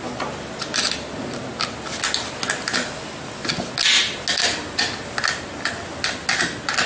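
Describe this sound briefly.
Plastic and metal parts of an electric chain saw sharpener clicking and knocking as they are handled and fitted together by hand.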